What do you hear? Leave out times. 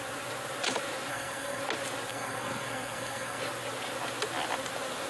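Honeybees buzzing steadily around an opened hive.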